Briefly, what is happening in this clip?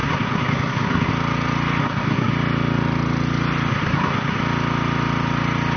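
Small gas engine of a Central Machinery towable backhoe running steadily at a constant speed.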